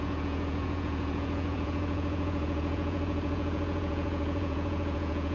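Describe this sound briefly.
Land Rover Defender's turbocharged six-cylinder engine idling steadily after being started.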